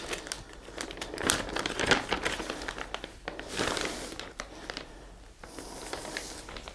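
Plastic packaging film crinkling and crackling as hands handle a plastic-wrapped speaker grille over the wrapped speaker, in irregular bursts of small crackles.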